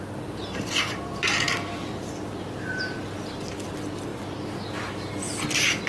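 Hands seasoning chopped vegetables on a wooden cutting board: short rustling and light scraping noises about a second in and again in a cluster near the end. A bird chirps once, briefly, in the background midway.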